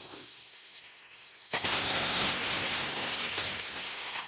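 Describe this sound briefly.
Pressure cooker whistling.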